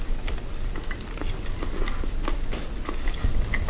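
A man chewing a mouthful of sub sandwich close to the microphone, with irregular soft, wet mouth clicks and smacks. There is no crunch, because the bite missed the sandwich's fried onion strings.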